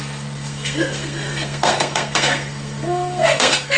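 A few sharp knocks or slaps, three in quick succession about two seconds in and a louder one near the end, among short voice sounds over a steady electrical hum.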